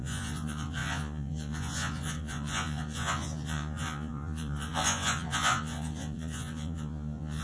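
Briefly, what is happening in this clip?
Plastic 3x3 Rubik's cube being turned quickly by hand: rapid, irregular clicking and clacking of its layers in short clusters.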